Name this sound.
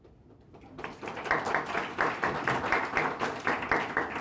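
applause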